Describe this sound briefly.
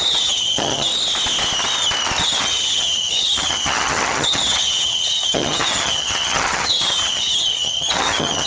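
A homemade rack launcher firing thousands of bottle rockets in a continuous stream. Many overlapping shrill whistles waver up and down, over steady hissing and dense popping.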